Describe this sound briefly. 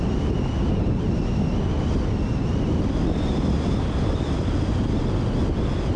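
Steady road noise from a car travelling at motorway speed: a deep rumble of tyres and wind, with wind buffeting the microphone and a faint high whine that drifts slightly in pitch.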